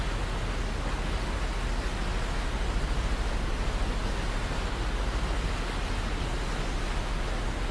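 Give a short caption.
Steady, unbroken rushing of a large waterfall blended with white noise, with a strong deep rumble underneath.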